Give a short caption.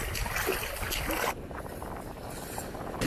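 Wind gusting on the microphone over shallow river water splashing around a wading man's legs.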